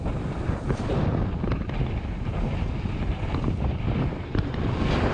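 Strong wind buffeting the camera's microphone: a loud, unbroken rumble that grows brighter and hissier near the end as a gust picks up.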